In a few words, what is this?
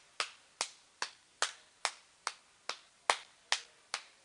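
clicks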